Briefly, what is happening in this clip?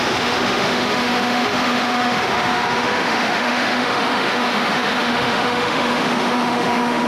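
Locomotive-hauled passenger train passing close by.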